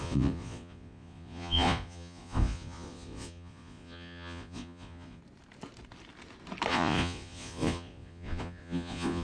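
Cardboard box and foil packaging being handled and opened: scattered rustling and crinkling with a few knocks, the loudest burst of crinkling about seven seconds in.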